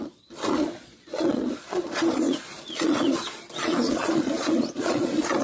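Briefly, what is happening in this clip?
Cow being hand-milked into a steel pail.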